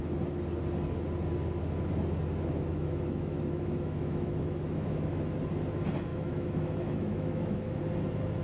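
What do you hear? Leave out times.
Diesel railcar heard from inside the passenger cabin while running at steady speed: a constant engine drone with wheel and rail noise and a few faint clicks.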